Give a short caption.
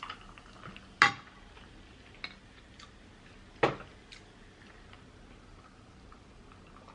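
Glass bottle and glassware knocking and clinking on a table.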